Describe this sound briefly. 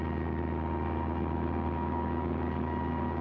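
Steamship whistle of the liner SS Southern Cross sounding one long, steady blast of several tones at once.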